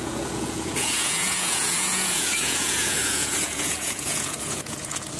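A loud hissing noise that starts abruptly about a second in and fades away over a couple of seconds, followed by crinkling and rustling of a plastic parts packet being handled.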